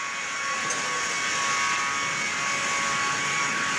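Multi-blade rip saw running under load as a board is fed through its blades: a steady whine over the even rush of the cut.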